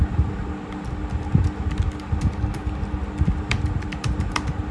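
Typing on a computer keyboard: a run of irregular key clicks as a word is typed out, the clicks coming faster near the end.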